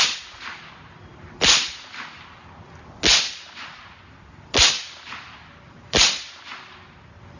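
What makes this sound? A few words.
rifle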